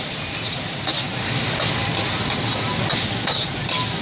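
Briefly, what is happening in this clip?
Metal ladle scraping and knocking against a steel wok as boiled rice with egg and vegetables is stir-fried, with frequent sharp clanks of ladle on pan over a steady sizzle from the hot oil.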